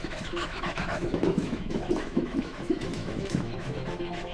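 A corgi at play: short low whines and panting sounds, over quick scuffs and patter of paws on the rug and floor.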